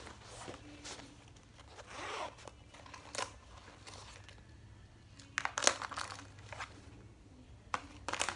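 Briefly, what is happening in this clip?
Rustling and crinkling of a thin nylon crossbody bag being handled and opened, with a few louder bursts of fabric and zipper noise, over a faint low steady hum.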